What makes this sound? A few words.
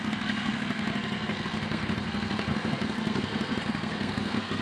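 motorcycle engine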